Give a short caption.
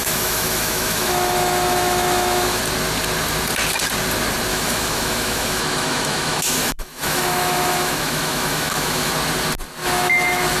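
TIG welding torch striking short arcs to tack-weld steel rods of a grill grate in a jig.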